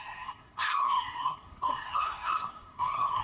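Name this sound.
dog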